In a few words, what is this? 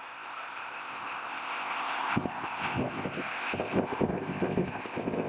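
bus engine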